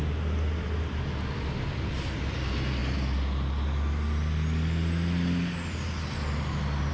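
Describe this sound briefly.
Heavy diesel semi trucks passing close by with other road traffic, their engines pulling up in pitch through the gears several times.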